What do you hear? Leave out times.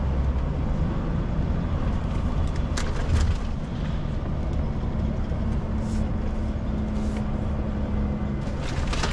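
Steady low drone of a DAF truck's diesel engine and tyre noise, heard inside the cab while driving, with a few brief clicks scattered through.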